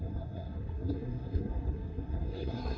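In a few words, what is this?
train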